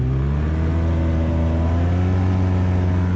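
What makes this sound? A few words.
ATV engine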